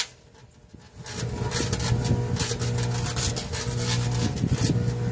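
Microwave oven humming as it runs, with firecrackers and caps popping and crackling inside it. Two sharp bangs right at the start, a brief lull, then the steady hum returns about a second in with scattered pops over it.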